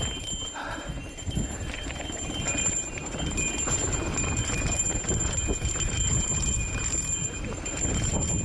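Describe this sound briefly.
Mountain bike riding down a dry dirt singletrack: tyres running over loose dirt and the bike rattling and knocking over bumps, with wind rumbling on the microphone.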